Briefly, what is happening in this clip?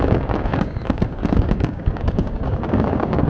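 A fireworks display going off in a rapid, irregular string of bangs and crackles, with crowd voices underneath.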